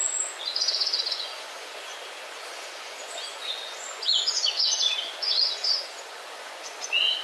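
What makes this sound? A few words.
birdsong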